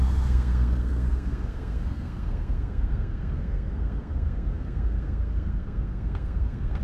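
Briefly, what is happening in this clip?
Road traffic on a city street: the steady noise of cars passing.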